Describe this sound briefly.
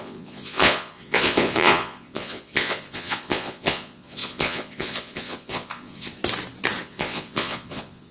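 A deck of oracle cards being shuffled by hand.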